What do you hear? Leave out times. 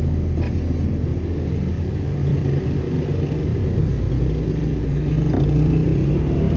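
Road traffic noise in slow stop-and-go traffic: a steady low rumble of idling and creeping car engines.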